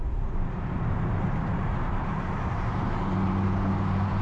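Car at highway speed: steady wind and road noise, with a low engine drone that grows stronger about three seconds in.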